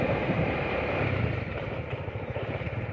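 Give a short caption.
Motorcycle engine running steadily while riding, with wind noise on the microphone.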